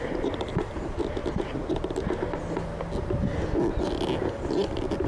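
Screwdriver turning a screw into a rubber-sleeved nut on a motorcycle windshield's mounting bracket: irregular small clicks and short scrapes of the tool and metal hardware.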